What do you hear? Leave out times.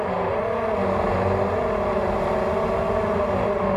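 Hexacopter's brushless motors and propellers whining steadily at speed, with several close pitches.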